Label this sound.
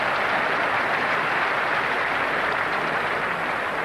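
crowd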